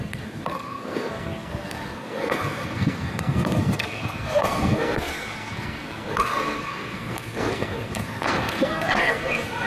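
A pickleball rally: about ten sharp pocks of solid paddles striking the hollow plastic ball, spaced irregularly, with faint voices in between.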